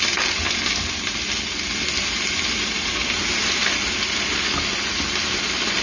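Washed spinach leaves sizzling steadily in a hot pan with a little oil and chopped green onion, their water spitting in the hot oil.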